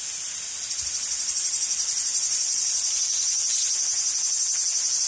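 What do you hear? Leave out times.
Steady, high-pitched chorus of insects chirring in woodland, a fast even pulsing trill.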